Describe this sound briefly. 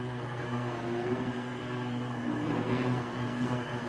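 Belt-driven roller machine for shaving and stretching sheepskins, running with a steady hum as a pelt is fed under its spinning roller.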